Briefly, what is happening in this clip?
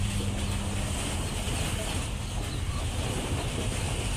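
Chickens clucking in the background with scattered short bird calls, over a steady low hum and a light even hiss.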